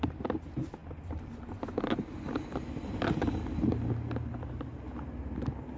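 Scattered light clicks and knocks from handling and pressing a plastic window weatherstrip molding and its clips onto a car door, over a low steady rumble.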